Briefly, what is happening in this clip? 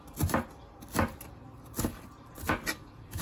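Red KAI Pure Komachi kitchen knife chopping red onion and garlic on a green plastic cutting board.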